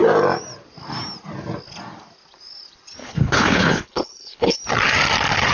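Leopard snarling and growling in harsh bursts: one as it opens, weaker ones after, then two loud growls of about a second each in the second half. Small birds chirp faintly behind.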